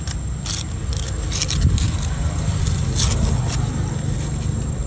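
Dry leaves and twigs rustling and crackling as a baby long-tailed macaque picks through them, a few short crackles over a low steady rumble.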